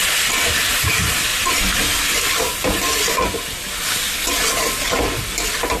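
Banana flower and spice paste sizzling in oil in a kadai while a metal spatula stirs it, with irregular scrapes and knocks of the spatula against the pan.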